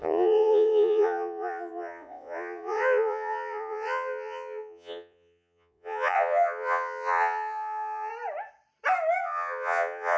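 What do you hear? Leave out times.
Two huskies howling: long, wavering howls that rise and fall in pitch, in several runs with short breaks.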